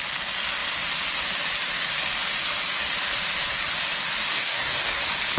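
Small pieces of eye of round steak sizzling in olive oil in a copper frying pan on a butane camp stove: a steady, even frying hiss.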